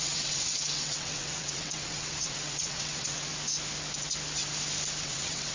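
Scrambled audio of an encrypted pay-TV broadcast recorded on VHS: a steady low hum under high hiss with irregular crackles and clicks.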